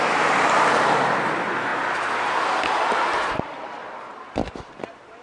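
Road traffic: a car passing on the road, swelling about half a second in and slowly fading. From about two and a half seconds in come a few sharp clicks and knocks, after which the road noise drops away abruptly.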